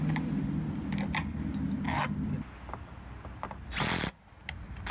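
Power drill running steadily at low speed, backing out a recessed door trim panel screw, then stopping about two and a half seconds in. A few small clicks follow, then a short loud burst of noise near four seconds in.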